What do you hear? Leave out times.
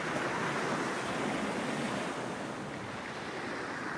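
Sea waves breaking and washing on a shingle beach, a steady rush that swells and fades in long surges.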